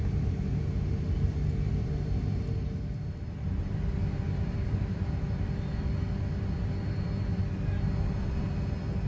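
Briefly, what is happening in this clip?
Cabin noise of a Boeing 787-9 taxiing.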